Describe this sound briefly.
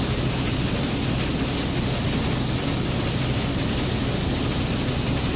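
Claas Matador Standard combine harvester running steadily while cutting and threshing, heard close up from the open driver's platform: engine and threshing works together make a loud, unbroken mechanical drone.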